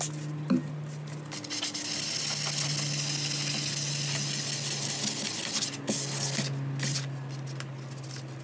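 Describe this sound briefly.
A sanding pad rubbed back and forth along a steel hand saw blade to take off rust: a steady scratchy rasping in long stretches with short pauses.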